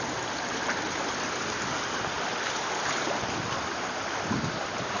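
Heavy rain falling onto a flooded street: a steady rushing hiss of falling and splashing water, with a brief low thump about four and a half seconds in.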